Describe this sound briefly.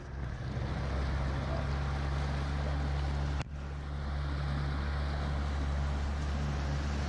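Outboard motor of a Tracker bass boat running steadily under way, a low even hum, with wind and water rushing past.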